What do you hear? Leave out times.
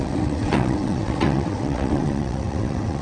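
Scania R730's V8 diesel idling steadily.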